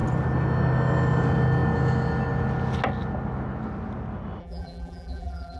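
A steady low background hum, with one sharp click about two and a half seconds in. Near the end it gives way to quieter outdoor ambience with birds chirping.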